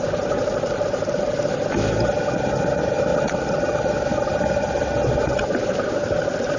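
Underwater sound, a steady droning hum with a few faint higher tones, broken by three sharp clicks about one and a half, three, and five seconds in.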